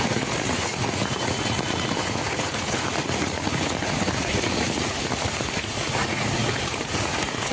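Heavy rain pouring down in a steady hiss, with cars and scooters driving through flooded street water.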